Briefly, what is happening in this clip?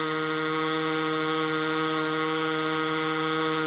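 Portable fire pump engine running hard under load, pumping water through the hoses to the nozzles.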